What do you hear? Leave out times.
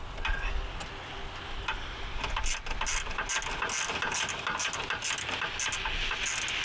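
Hand ratchet clicking in quick, uneven runs as a small headlight mounting bolt is turned in.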